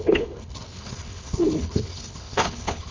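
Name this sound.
sizzling meat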